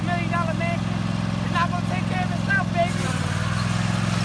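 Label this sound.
riding mower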